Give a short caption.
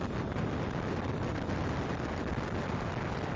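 Wind rushing over the microphone of a moving motorcycle, with its engine running underneath.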